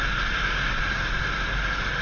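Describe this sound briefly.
Motor scooter riding through city traffic, a steady engine and wind rumble on a helmet-mounted camera. Vehicle horns honk over it.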